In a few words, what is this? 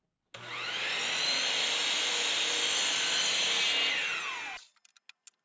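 miter saw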